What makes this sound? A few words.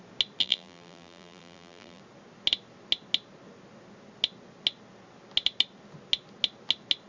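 Geiger counter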